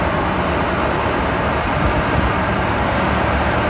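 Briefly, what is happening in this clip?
Siemens Charger diesel-electric locomotive running steadily beside the platform.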